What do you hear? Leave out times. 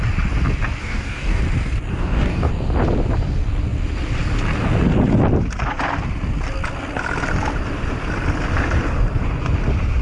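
Wind buffeting the microphone of a camera on a mountain bike moving fast downhill, with the knobby tyres rolling over the dirt trail and a few knocks from bumps along the way.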